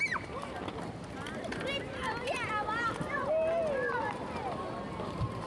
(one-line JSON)
{"title": "Nida, Lithuania - Nida Centre Sculpture", "date": "2016-08-01 20:59:00", "description": "Recordist: Saso Puckovski. Centre of Nida, public park, the recorder was placed on top of the metal sculpture on a usual day. Random tourists, people walking, bikes. Recorded with ZOOM H2N Handy Recorder, surround mode.", "latitude": "55.31", "longitude": "21.01", "altitude": "4", "timezone": "Europe/Vilnius"}